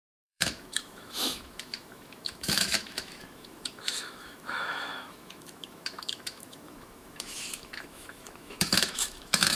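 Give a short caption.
Close-miked eating sounds: chewing and biting into marinated rabbit meat, with wet mouth clicks and smacks coming in clusters.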